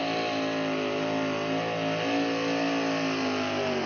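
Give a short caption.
V8 engines of hot rod pulling tractors at full throttle under load, dragging a weight-transfer sled. The engine note wavers and sags with the load.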